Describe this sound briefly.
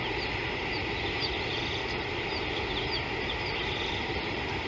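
Steady bush ambience: a dense chorus of small chirping calls from insects and birds over a low background hiss.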